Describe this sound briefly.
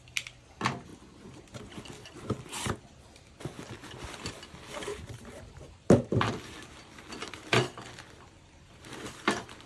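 A cardboard shipping box being handled and opened.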